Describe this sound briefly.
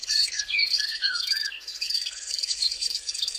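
Crickets chirping in steady, evenly pulsed high trills.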